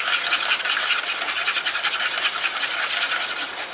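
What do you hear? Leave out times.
Eggs being beaten with chopsticks in a small frying pan.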